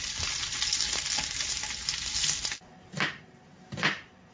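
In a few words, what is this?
frying food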